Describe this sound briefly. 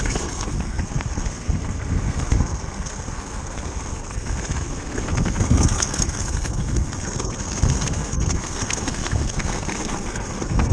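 Electric mountain bike rolling down a loose rocky track: tyres crunching over stones, with the bike rattling and knocking irregularly over the rough ground, and wind buffeting the camera microphone.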